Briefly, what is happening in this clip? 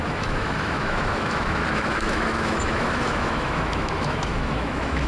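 Outdoor city ambience: a steady hum of distant traffic and general street noise.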